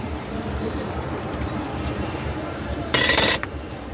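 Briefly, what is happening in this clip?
Metal spatula clinking and scraping on a steel street-food griddle while an egg omelette is flipped and a burger assembled, over a steady low background hum.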